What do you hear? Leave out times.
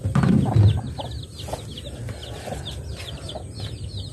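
Chickens.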